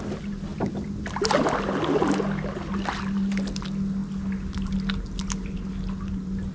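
Kayak paddle strokes dipping into calm river water, with small splashes and drips off the blade, most splashy about one and a half to two and a half seconds in. A steady low hum runs underneath.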